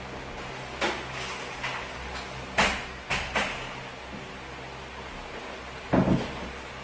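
Interior door being opened and shut: a run of clicks and knocks from the handle, latch and door, the loudest a double knock about five and a half seconds in as it closes. A steady electric fan hum runs underneath.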